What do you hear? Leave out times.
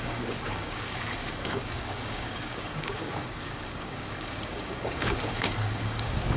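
Small boat's motor running steadily at low speed, with water splashing along the hull.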